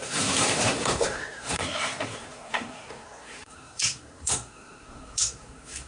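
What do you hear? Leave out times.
Metal telescopic drawer slides of a pull-out table being handled.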